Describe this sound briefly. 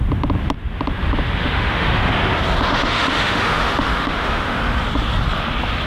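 Wind rumbling on the microphone outdoors.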